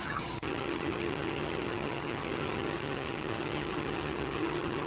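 Original Prusa XL 3D printer running, its fans giving a steady whirring hum with one low held tone. There is a brief break in the sound about half a second in.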